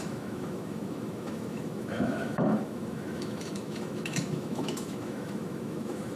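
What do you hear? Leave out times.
Metal hand tools clinking and knocking as they are handled on the bench and against the lathe: a few scattered light clicks.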